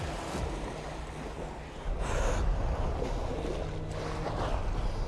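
Small waves washing and breaking on a sandy beach, with wind buffeting the microphone in a low rumble. A louder rush of surf comes about one and a half seconds in.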